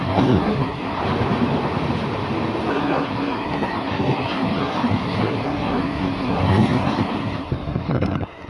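A passenger train passing close by on the next track, heard from an open coach doorway: a loud, steady rush of wheels on rail with rattling and wind. The noise drops off suddenly near the end as the last coach goes by.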